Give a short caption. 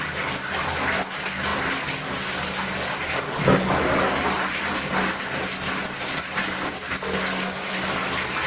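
Water running and splashing in a small tiled bathroom as long hair is washed.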